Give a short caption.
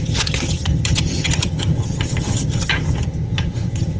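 A deck of cartomancy cards being shuffled by hand: a long run of crisp, irregular clicks and snaps, some louder than others, over a low room hum.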